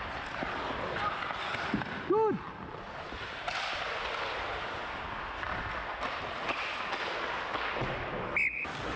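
Ice hockey play heard up close from the referee's skating position: a steady scrape and hiss of skate blades on the ice with scattered knocks of sticks and puck. There is a brief shout about two and a half seconds in and a short high-pitched squeak near the end.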